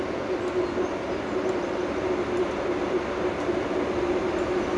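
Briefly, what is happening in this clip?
Class 90 electric locomotive pulling away slowly with its passenger coaches, a steady electric hum growing gradually louder.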